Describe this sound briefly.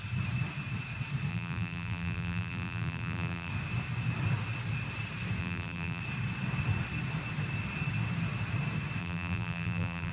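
Altar bells ringing without a break at the elevation of the consecrated host, marking the consecration.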